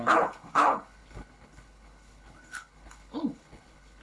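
A dog barking twice in quick succession, loud and about half a second apart.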